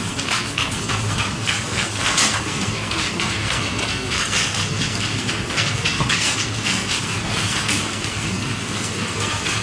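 Supermarket background noise: a steady low hum with dense, irregular crackling and rustling on top, a little louder about a second and two and a half seconds in.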